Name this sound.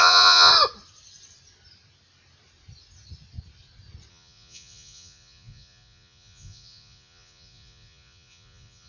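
rooster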